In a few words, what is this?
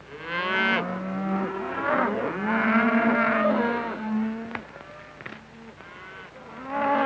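cattle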